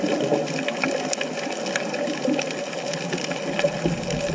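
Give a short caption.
Underwater sound on a scuba dive, heard through the camera: a steady muffled rush of water with a fine crackle.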